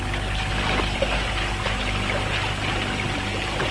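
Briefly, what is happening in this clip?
A small 4 hp outboard motor running steadily, pushing the catamaran along, with water rushing along the hulls.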